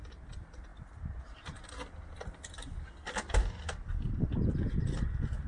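Low rumbling noise, like wind on the microphone, with scattered light clicks and taps and one louder knock about three and a half seconds in.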